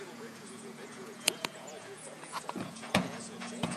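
A filly's hooves knocking on the floor of a horse trailer as she steps up and loads in: a handful of sharp, uneven knocks, the loudest about three seconds in.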